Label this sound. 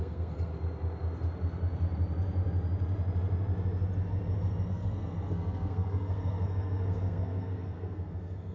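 diesel locomotive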